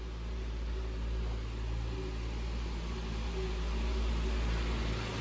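Parked box truck running, a steady low mechanical hum with a few held tones, growing gradually louder as it is approached.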